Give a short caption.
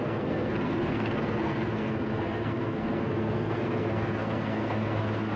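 Eurocopter Puma twin-turbine helicopter flying overhead with a slung load, its rotor beating and turbines running steadily.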